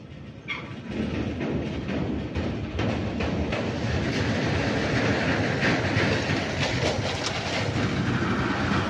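Steel chequer-plate deck of a pontoon bridge clattering and rattling under a passing vehicle: a dense run of metal knocks over a low rumble, building about a second in and staying loud.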